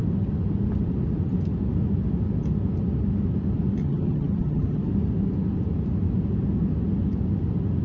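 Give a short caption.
Steady cabin noise of a Boeing 787-8 Dreamliner in flight, heard from a window seat over the wing: a low, even rush of engine and airflow noise.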